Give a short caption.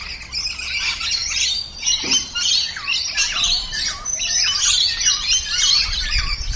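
A flock of rainbow and scaly-breasted lorikeets chattering and screeching, many short shrill calls overlapping without a break.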